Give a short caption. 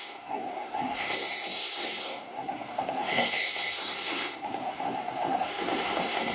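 Bench grinder running with a steady motor whine while a knife blade is drawn across its spinning pressed-paper sharpening wheel in four passes, each a loud high hiss, the last one the longest.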